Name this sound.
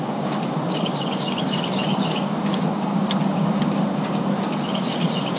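bird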